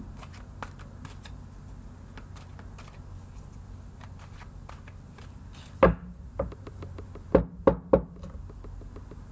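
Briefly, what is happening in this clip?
Tarot cards being shuffled and handled: a run of small light clicks.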